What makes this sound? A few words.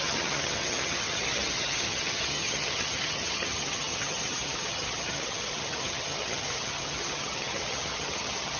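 stream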